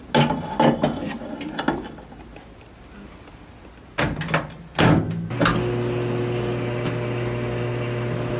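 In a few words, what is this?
microwave oven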